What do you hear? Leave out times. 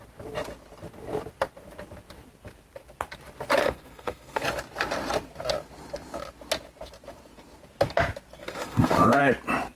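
Scattered faint clicks and rustles of plastic electrical connectors and wiring being handled and plugged into the back of a car's dashboard screen.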